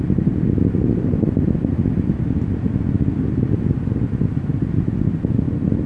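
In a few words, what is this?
rocket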